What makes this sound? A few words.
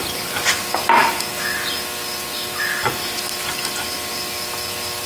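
transmission gears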